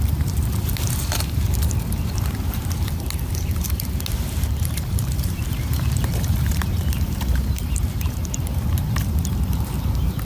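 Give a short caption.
A steady low outdoor rumble.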